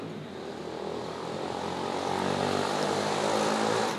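A steady engine drone with a low hum, growing gradually louder and then dropping off sharply at the end.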